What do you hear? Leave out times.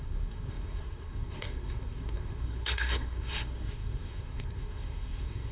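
Cardboard collector box being handled and opened by gloved hands.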